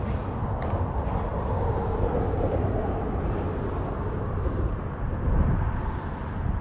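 Steady rumbling roar of traffic on the highway overpass.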